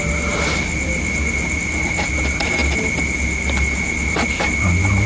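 Steady high-pitched chorus of night insects such as crickets, with a low background hum and a few faint clicks.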